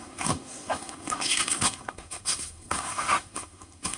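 Pages, plastic sheet protectors and folders in a ring binder being flipped and handled: a string of paper rustles and sharp clicks.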